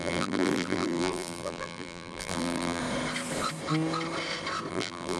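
Horizontal slot mortiser running, its electric motor driving a spinning bit that mills a slanted mortise into a wooden rail as the workpiece is fed in and moved along.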